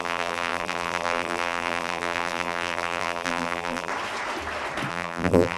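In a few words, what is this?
applause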